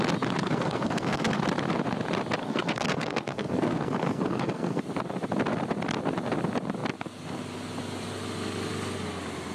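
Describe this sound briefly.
Wellcraft Excalibur powerboat running at speed: wind buffeting the microphone over the rush of water and engine noise.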